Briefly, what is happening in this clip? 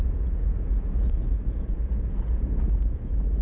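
Steady wind buffeting on the microphone over the road rumble of a Rotovelo velomobile rolling along a sealed road at speed.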